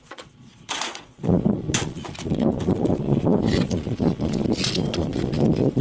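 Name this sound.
construction work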